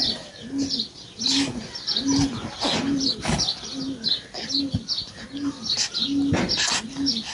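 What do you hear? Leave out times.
Small birds chirping.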